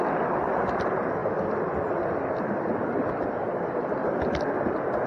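Steady rolling rumble of a model railway wagon's wheels running along the track, heard from a camera riding on the wagon, with a few sharp clicks as the wheels pass over rail joints.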